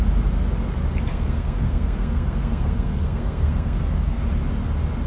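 Cricket chirping steadily in the background, a short high chirp about three times a second, over a low steady hum.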